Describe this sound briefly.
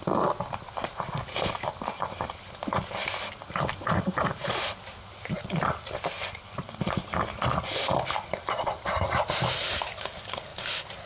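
Two-month-old poodle puppy chewing and gnawing a raw chicken foot: faint, irregular crunches and clicks of teeth on skin and bone, coming in clusters of quicker chewing.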